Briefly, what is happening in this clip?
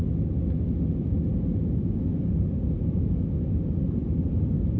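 Airliner cabin noise heard from a passenger seat: a steady low rumble of engines and rushing air, with a faint steady hum above it.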